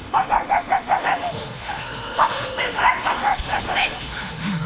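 Pugs barking: a rapid run of high-pitched yapping barks starting just after the beginning, then a second bout of barks in the second half.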